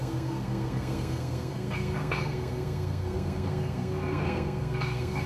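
A steady low mechanical drone with a fast rumbling pulse, like a boat's diesel engine running. Brief hissing flares rise over it a few times.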